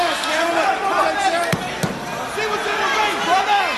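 Two sharp cracks close together, less than half a second apart, near the middle: a Singapore cane striking a wrestler's bare back. Yelling voices run under them.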